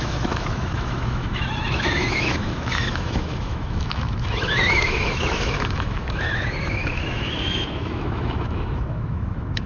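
Brushed electric motor of a Redcat Volcano EPX RC monster truck whining as it accelerates across dirt, the whine rising in pitch three times.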